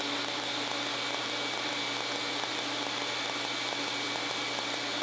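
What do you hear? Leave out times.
HTP Invertig TIG welder's pulsed arc fusing a 16-gauge steel outside corner without filler rod.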